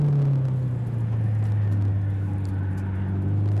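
Nissan S13 Silvia drift car's engine running under steady throttle, heard from trackside as a low, even drone; its pitch drops slightly about half a second in and then holds level.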